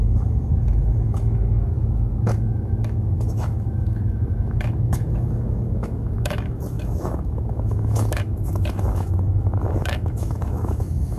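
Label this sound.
footsteps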